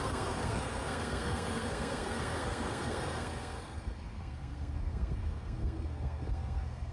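Rail-carrying trailer cars of a JR Central Kiya 97 series rail-transport train rolling past close by: a loud, even noise of wheels and running gear. About three and a half seconds in it cuts abruptly to a quieter, uneven low rumble.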